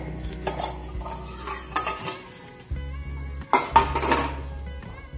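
A steel bowl and metal utensils clattering against an iron tawa as the bowl is lifted off a fried egg, over the sizzle of the egg frying in oil. A few sharp clinks, with the loudest clatter about four seconds in.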